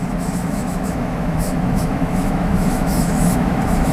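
A pen scratching on a writing board in a series of short strokes as a word is written out, over a faint steady low hum.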